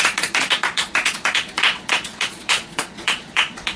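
A few people clapping: separate, uneven hand claps rather than a dense applause, welcoming a performer onto the stage.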